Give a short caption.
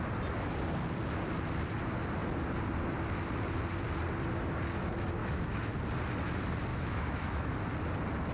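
Honda Supra GTR 150 Fi's single-cylinder engine pulling at full throttle through the top gears.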